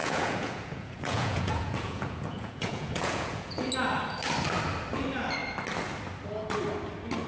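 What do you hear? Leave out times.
Badminton rally in a large hall.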